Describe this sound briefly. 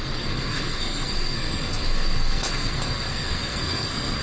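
Steady, high-pitched drone of tropical forest insects, with a few sharp snaps breaking through.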